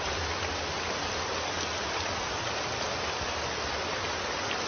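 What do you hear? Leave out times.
Steady rain: a dense, even hiss with many small, sharp drop ticks scattered through it.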